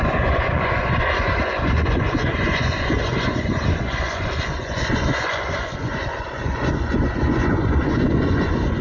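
Radio-controlled BAE Hawk model jet in flight, its engine giving a steady whine of several high tones that eases off slightly towards the end as the jet moves away. Wind rumbles on the microphone underneath.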